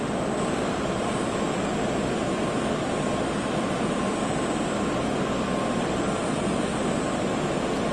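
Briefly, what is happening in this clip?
Steady running hum of an N700S Shinkansen train standing at the platform with its doors open.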